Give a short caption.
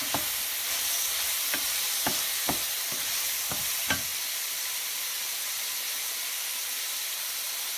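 Button mushrooms sizzling in olive oil and light soy sauce in a stainless-steel frying pan.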